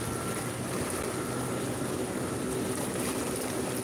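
A small outrigger fishing boat's engine running steadily over the wash of moving water.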